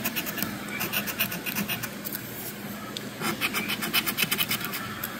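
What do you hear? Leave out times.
A coin scraping the scratch-off coating from a paper lottery ticket, in runs of rapid back-and-forth strokes with short pauses between them.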